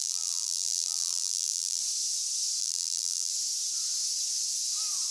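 Crows cawing, about half a dozen short falling caws with a pause in the middle, over a steady high-pitched insect chorus.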